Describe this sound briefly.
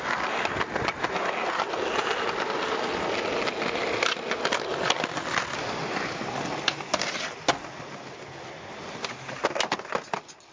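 Skateboard wheels rolling over paving, with repeated sharp clacks of the board being popped and landed on tricks.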